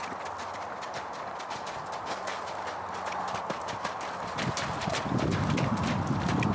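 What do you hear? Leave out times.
A horse's hoofbeats at canter on a soft, muddy arena surface.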